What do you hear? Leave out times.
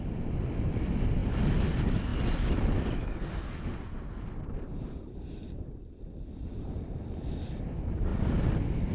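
Loud wind rushing and buffeting over the camera microphone from the airflow of a tandem paraglider in flight.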